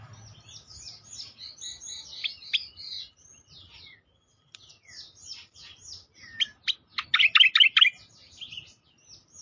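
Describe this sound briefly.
Striated grassbird (cica koreng) singing.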